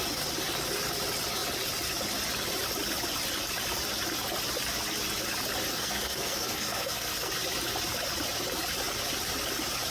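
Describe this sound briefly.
Water running and trickling steadily over rocks in a small garden water feature, a constant splashing flow.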